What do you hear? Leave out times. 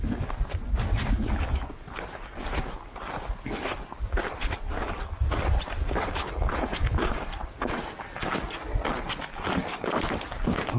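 Footsteps of a hiker walking along a sandy bush track strewn with leaf litter, an irregular run of soft crunching steps.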